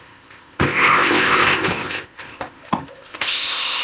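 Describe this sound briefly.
Knocks and clicks of a cordless angle grinder being handled in a metal saw base.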